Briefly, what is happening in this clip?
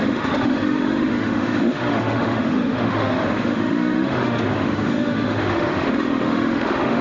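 Dirt bike engine running while being ridden, its pitch rising and falling continuously with the throttle.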